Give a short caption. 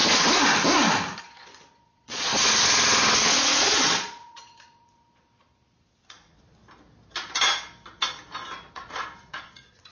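A power wrench running in two short bursts.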